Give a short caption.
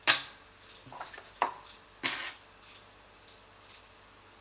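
Scattered sharp clicks and taps.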